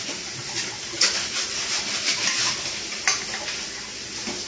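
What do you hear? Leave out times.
A metal fork stirring and clinking in a stainless steel bowl of spaghetti, a few sharp clicks of metal on metal.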